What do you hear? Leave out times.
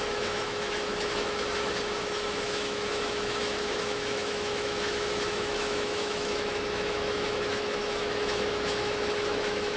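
Drum sander running with a spruce guitar top plate passing under its sanding drum.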